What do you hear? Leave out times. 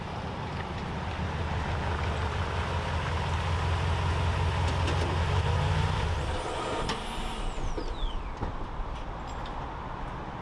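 Toyota Tundra pickup's engine running low and steady as the truck pulls up.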